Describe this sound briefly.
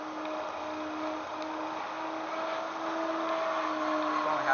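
Motors of a Hangar 9 Twin Otter radio-controlled model airplane in flight.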